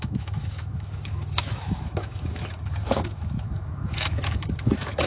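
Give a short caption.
Handling noise from the Geonics EM-31 MK2 instrument being lifted and turned by hand: scattered knocks, clicks and rustles of its plastic console and fittings, over a steady low rumble.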